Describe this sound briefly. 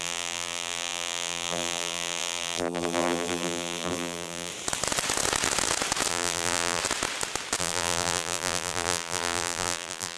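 Weco Gunpowder Barrel ground fountain spraying sparks: a continuous hiss with crackling that swells and fades.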